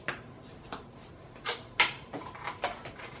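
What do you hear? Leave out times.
Irregular knocks, clicks and short creaks of a fuselage plug being worked loose from a fiberglass mold half by hand.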